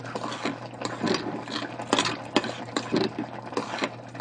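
Metal spoon stirring thick yam and shiitake rice porridge in a stainless-steel pot, clicking and scraping against the pot in quick irregular strokes.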